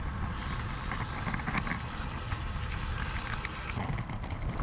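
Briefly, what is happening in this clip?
Steady wind noise on a bike-mounted action camera's microphone while a road bike is ridden along an asphalt road, with low rumbling road noise underneath.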